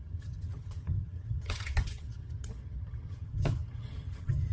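Hands handling trading cards and packaging on a tabletop: a brief crinkling rustle about two seconds in and a couple of sharp light knocks later, over a low steady hum.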